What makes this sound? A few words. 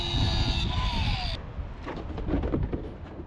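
angle grinder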